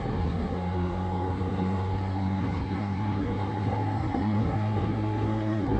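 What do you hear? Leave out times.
Motorcycle engine running at a steady, even pitch.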